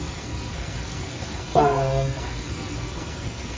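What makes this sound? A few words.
background noise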